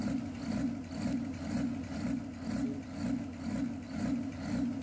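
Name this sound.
truck engine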